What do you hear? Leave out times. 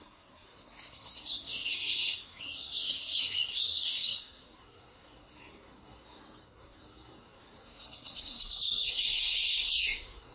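Repeated high-pitched outdoor animal calls.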